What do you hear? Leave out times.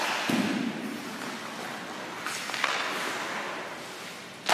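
Hockey skate blades scraping and carving on rink ice.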